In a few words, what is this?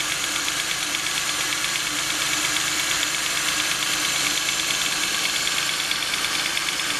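car engine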